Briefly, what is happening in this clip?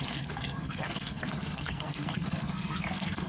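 Shallow seawater trickling and lapping against coral rock, with many small drips and splashes.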